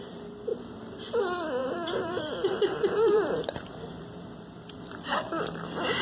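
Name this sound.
dog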